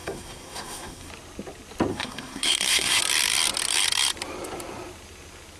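Conventional big-game fishing reel's drag buzzing for almost two seconds about two and a half seconds in, then cutting off, as a hooked giant freshwater stingray pulls line off toward the bottom. A few light clicks and knocks from the rod and boat come before it.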